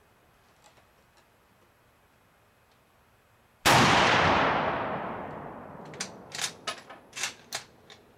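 A single rifle shot from a bolt-action Mosin-Nagant carbine in 7.62x54R about three and a half seconds in, its report trailing off over about two seconds. It is followed by a quick run of about six sharp metallic clicks as the bolt is worked.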